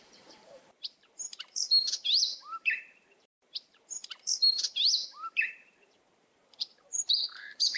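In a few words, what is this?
bird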